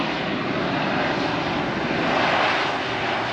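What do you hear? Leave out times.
Airbus A320 airliner landing.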